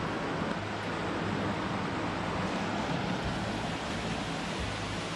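Mountain creek rushing over rock ledges and small cascades, a steady loud roar of white water close to the microphone.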